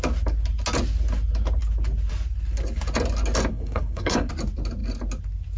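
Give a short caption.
Pliers twisting bare copper ground wires together at a metal electrical box: scattered small metallic clicks and scrapes over a steady low hum.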